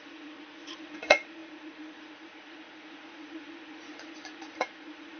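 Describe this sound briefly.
Dishes being handled: three sharp clinks with a short ring.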